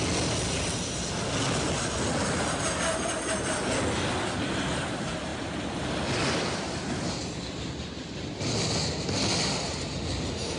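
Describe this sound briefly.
Autorack freight cars rolling past close by: loud, steady rumble and rattle of steel wheels on rail, broken by repeated clacks as the wheel sets pass.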